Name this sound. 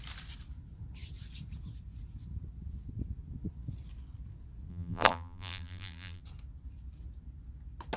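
tools handling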